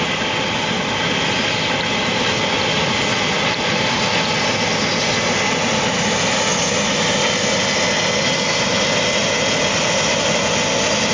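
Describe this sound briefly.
Combine harvester running steadily while harvesting grain: an even mechanical drone with a few steady whining tones.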